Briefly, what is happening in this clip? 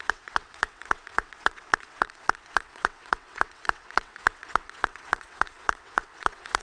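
One person clapping hands close to a microphone.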